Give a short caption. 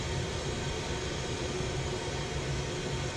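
Glassblower's bench torch burning with a steady rushing hiss while it heats a glass piece on a rod.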